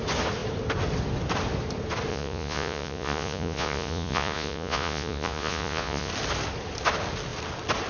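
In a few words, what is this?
footsteps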